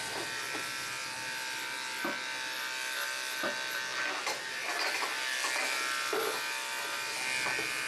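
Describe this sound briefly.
Andis Endurance detachable-blade dog clipper with a #7 blade running steadily, a constant electric hum.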